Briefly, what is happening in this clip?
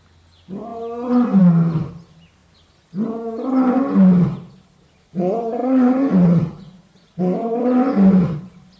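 Lion roaring in a bout.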